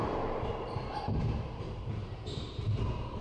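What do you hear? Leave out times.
A racquetball rally: the hollow rubber ball cracks off racquet strings and the court's walls several times, each hit ringing in the echoing enclosed court.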